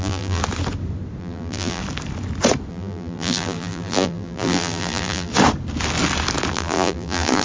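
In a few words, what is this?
slime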